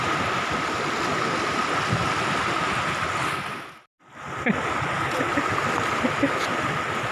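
Rushing, churning floodwater of a swollen river pouring through an open weir gate, a steady noise of fast-moving water. It cuts out for a moment about halfway, then comes back much the same.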